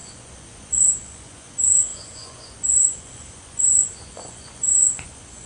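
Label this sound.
cricket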